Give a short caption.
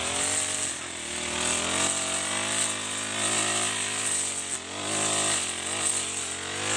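Chinese-made Honda four-stroke backpack brush cutter running under load while cutting tall grass. Its engine pitch keeps rising and dipping as the cutter bites into the grass and frees up.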